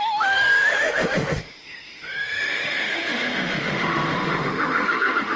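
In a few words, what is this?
horse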